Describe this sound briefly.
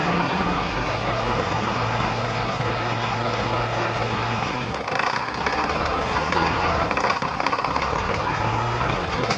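The six-cylinder turbo diesel engine of a 1978 John Deere 4440H tractor running steadily, its sound shifting abruptly a few times.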